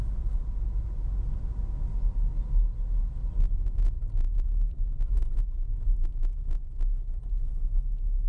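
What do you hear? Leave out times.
Steady low rumble of a car driving along a street, heard from inside the car: engine and road noise.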